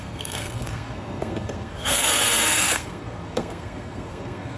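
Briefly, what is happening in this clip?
Power drill backing screws out of the top cover of a karaoke echo mixer.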